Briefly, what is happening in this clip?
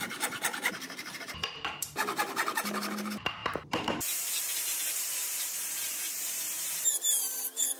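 A run of woodworking tool sounds cut one after another: quick repeated strikes of a chisel into the wood.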